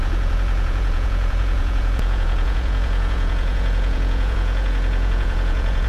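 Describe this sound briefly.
Kubota L4701 tractor's diesel engine running steadily while the BH92 backhoe's stabilizer and boom levers are worked.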